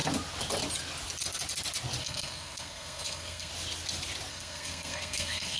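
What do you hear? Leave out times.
Hand tools scraping and picking at the dry fibrous husk of a sprouted coconut.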